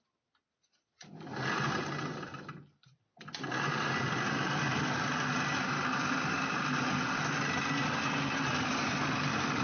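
Belt-driven bench drill press with a three-phase motor rewired from 380 V delta to 220 V on a capacitor, switched on a little over half a second in and dying away, then switched on again about three and a half seconds in and running steadily with a hum and whir.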